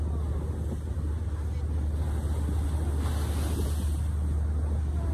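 A tour boat's engine running with a steady low hum, with rushing water and wind on the microphone.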